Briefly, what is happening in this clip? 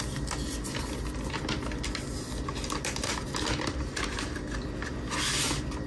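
Handling noise as a MacBook Air M2 laptop is unboxed: rustling of its paper wrap and scattered light clicks and taps from hands and the laptop's aluminium body, with a few sharper knocks spread through.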